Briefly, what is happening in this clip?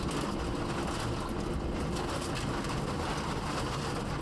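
Inside a Subaru Impreza WRX STI rally car.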